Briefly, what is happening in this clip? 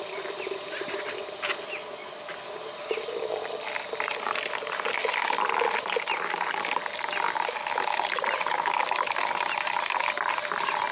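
Wild animal calls.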